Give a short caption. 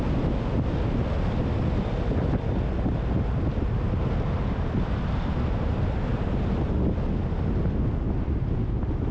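Steady wind rumble buffeting the microphone of a GoPro on a moving car, with road noise underneath.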